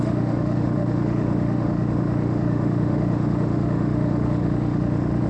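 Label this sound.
crane engine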